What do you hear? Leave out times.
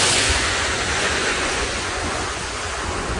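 East Sea waves breaking and washing up on the beach, swelling and falling back several times, with wind rumbling on the microphone.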